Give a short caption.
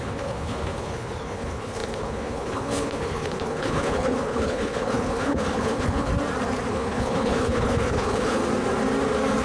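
Honeybees buzzing at a hive entrance: a steady hum of many bees, with single bees gliding up and down in pitch as they fly close past the microphone. This is busy flight traffic of a colony out foraging and bringing in pollen on a warm early-spring day. Now and then a low rumble on the microphone.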